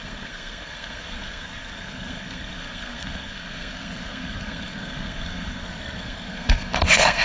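Steady rush of shallow river water running over stones. About six and a half seconds in, a second of loud knocks and rubbing as a hand handles the head-mounted camera.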